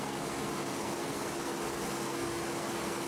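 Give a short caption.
Aircraft engine and propeller droning steadily, a constant pitched hum over rushing noise.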